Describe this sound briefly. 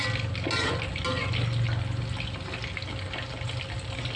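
Battered chicken pieces deep-frying in hot oil in a steel wok: a steady crackling sizzle. A metal spatula clinks and scrapes against the wok a few times as the pieces are turned.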